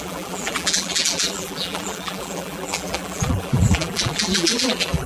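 A Eurasian tree sparrow pecking at rice on foil in a plastic dish: two quick runs of sharp beak clicks, then a brief flutter of wings as it flies off. Faint bird chirps in the background.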